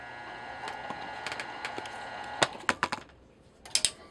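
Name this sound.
milling machine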